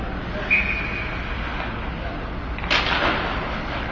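Ice hockey play echoing in an indoor rink: a short high ringing ping about a second in, then a loud sharp bang with a reverberant tail about three seconds in, over steady arena background noise.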